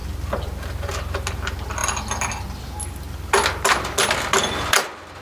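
A 3/8-inch steel bolt being fitted through a freshly drilled hole in a wooden post: small metal clinks, then about six sharp knocks in quick succession as the bolt is worked into the hole. A steady low hum runs underneath.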